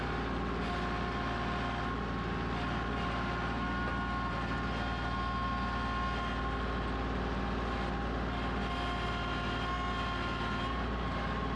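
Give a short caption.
Kubota compact tractor's diesel engine running steadily under load while the front loader is worked, with a steady whine that shifts in pitch now and then.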